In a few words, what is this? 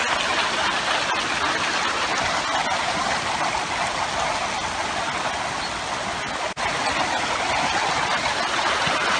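stream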